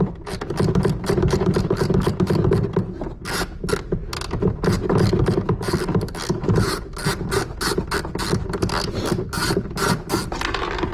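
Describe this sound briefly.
Hand socket ratchet on an extension clicking in rapid runs with short pauses, as it is swung back and forth to undo nuts.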